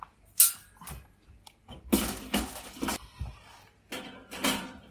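Handling noises at a charcoal kettle grill: a single sharp knock about half a second in, then stretches of scraping and rustling, with short knocks near the end.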